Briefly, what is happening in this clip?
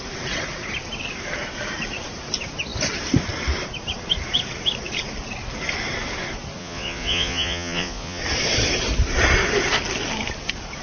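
Muscovy ducklings peeping: many short, high peeps in quick runs.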